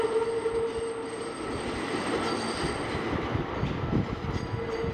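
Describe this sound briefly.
New York City subway train running around a tight elevated curve, a continuous rolling rumble and clatter of the wheels on the rails.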